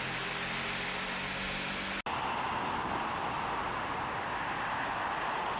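Steady hiss of rain with a low, even hum beneath it for about two seconds. After an abrupt cut, turbulent floodwater rushes loudly and evenly through a walled concrete channel.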